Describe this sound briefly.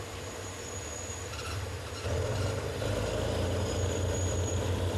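Thai State Railway GEK-class diesel locomotive rolling slowly past while arriving at a station stop.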